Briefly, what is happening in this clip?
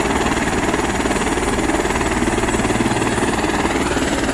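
Helicopter's turbine engine and main rotor running on the ground: a steady rotor noise with a thin high turbine whine, growing gradually louder as it powers up for take-off.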